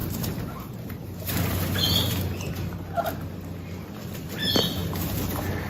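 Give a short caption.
Australian king parrots and a couple of hens feeding on the ground: a few short, scattered bird calls over a low steady background.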